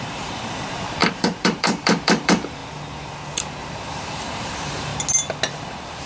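Small metal hand tools (seal picks) clinking together as one is chosen: a quick run of about seven sharp clicks, then a single click and a short cluster of light rattles near the end.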